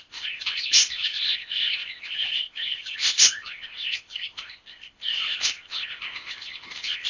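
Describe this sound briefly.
Budgerigar warbling chatter: a rapid, unbroken stream of chirps, squawks and sharp clicks.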